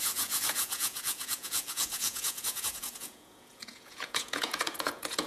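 Garlic clove grated on the fine side of a metal hand grater: rapid, even rasping strokes for about four seconds, then a short pause. After the pause, a spoon scrapes around a plastic bowl as the grated garlic is stirred into the sour-cream sauce.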